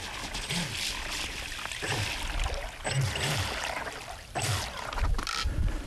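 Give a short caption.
Pro Boat River Jet 23 RC jet boat's electric motor and jet drive whining.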